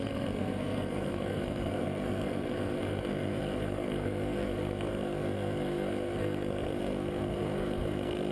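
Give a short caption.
Small motorcycle engine running steadily at cruising speed, heard from a camera mounted low on the bike.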